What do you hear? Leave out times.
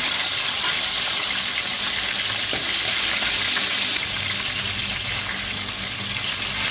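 Tambakol fish frying in hot cooking oil: a loud, steady sizzle with a few sharp pops of spitting oil.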